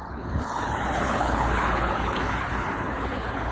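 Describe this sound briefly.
A car driving past on the road.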